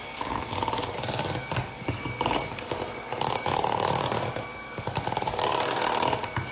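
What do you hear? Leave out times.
Electric hand mixer running steadily on speed three, its beaters churning thick cookie dough and clattering against a stainless steel bowl.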